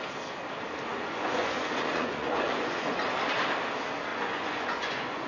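Demolition excavator breaking up a building: continuous crunching, scraping and clattering of rubble and metal, with louder crashes about one, two and three seconds in.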